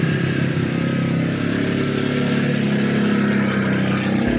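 Polaris Ranger 500 UTV's single-cylinder engine running steadily as the machine drives. The sound cuts off abruptly near the end.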